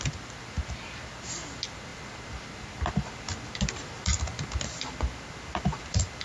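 Computer keyboard keys and mouse clicks, scattered and irregular, sparse at first and more frequent from about two and a half seconds in, as code is edited.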